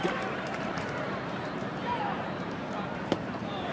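Ballpark crowd murmur as a steady, fairly quiet background, with one sharp click about three seconds in.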